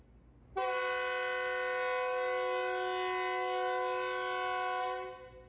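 Air horn of a Pakistan Railways GEU40 diesel-electric locomotive sounding one long, steady blast for about four and a half seconds, starting about half a second in and fading out near the end, just after a shorter blast. It sounds as the train stands ready for departure.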